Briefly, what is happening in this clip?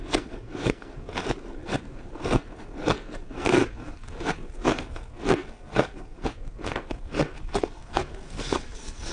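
Frozen ice mixed with passion fruit being chewed close to a collar microphone.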